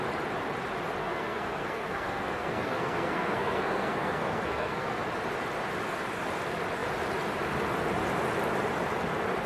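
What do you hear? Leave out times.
Small Black Sea waves breaking and washing up over the sand at the water's edge: a steady rush of surf that swells and eases gently.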